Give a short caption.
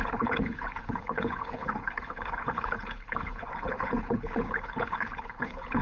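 Lake water splashing and slapping irregularly against the hull of a moving kayak in light chop.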